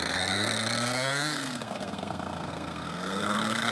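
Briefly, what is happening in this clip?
DRR 100 racing quad's small engine revving up and down as it is throttled through drifts.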